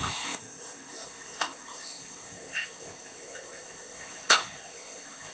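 A few sharp taps and clicks of a bowl and soaked chana dal (split chickpeas) against a plastic mesh basket as the dal is tipped out to dry; two light ones, then a louder tap near the end, over a faint hiss.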